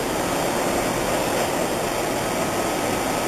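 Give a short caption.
A large M&R multi-colour screen printing press running in production: a loud, steady mechanical whir and rush of air with no distinct strokes.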